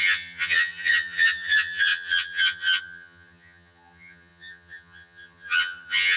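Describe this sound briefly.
Red-legged seriema calling.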